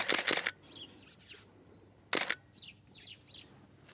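Nikon F5 film SLR's shutter and motor drive firing in continuous high-speed mode: a rapid half-second burst of frames near the start, then a shorter burst about two seconds in. Small birds chirp faintly in between.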